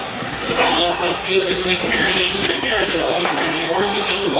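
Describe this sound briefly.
Indistinct male speech in a large hall, with a steady low hum beneath.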